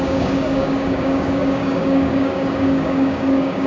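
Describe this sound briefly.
Interior sound of a tram car: a steady rumble with a constant humming tone running through it.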